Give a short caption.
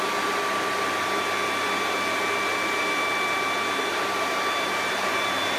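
Stone CNC router spindle milling a marble fountain bowl under water coolant: a steady high whine over a hiss.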